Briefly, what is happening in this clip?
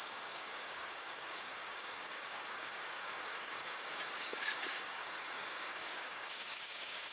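A steady, high-pitched insect drone runs underneath throughout.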